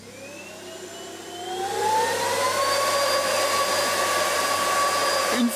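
Vacuum cleaner switched on, its motor spinning up with a rising whine over about the first three seconds, then running steadily.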